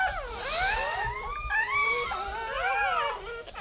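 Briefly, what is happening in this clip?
Newborn Weimaraner puppies crying: a continuous run of high-pitched squealing whimpers, each rising and falling, often overlapping one another.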